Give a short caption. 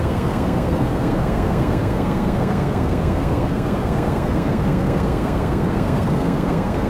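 Heavy rain driven by wind: a loud, steady, deep rushing noise with no separate drops or gusts standing out.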